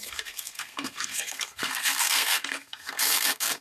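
Packing material rustling and crinkling in quick, irregular strokes as a shipped potted plant is unwrapped by hand.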